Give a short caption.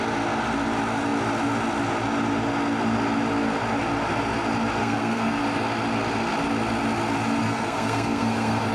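ATR 42-500's two Pratt & Whitney PW127 turboprop engines running steadily at low taxi power as the aircraft rolls slowly along the runway: an even propeller hum under a turbine hiss, with no change in power.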